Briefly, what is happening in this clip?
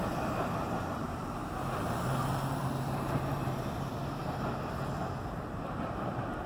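Freight train rolling past a grade crossing, a steady rumble of railcars with wind on the microphone.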